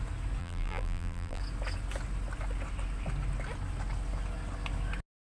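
Newborn puppies giving faint, short squeaks and cries over a steady low rumble. The sound cuts off abruptly near the end.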